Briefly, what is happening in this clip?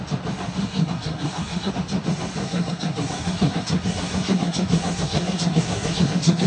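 DR class 44 three-cylinder 2-10-0 steam locomotive working hard under load, its exhaust beats in a quick, even chuffing rhythm. It grows louder as the locomotive approaches.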